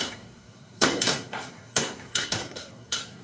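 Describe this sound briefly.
Popcorn kernels popping inside a closed aluminium pressure cooker, each pop a sharp tap against the metal.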